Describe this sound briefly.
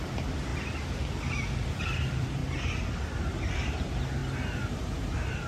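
Birds calling in the courtyard trees.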